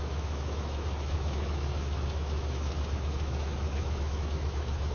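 Steady rain falling: an even hiss with fine patter of drops over a low, constant rumble.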